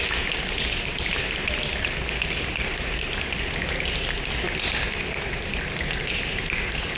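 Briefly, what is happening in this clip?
Hands of a group.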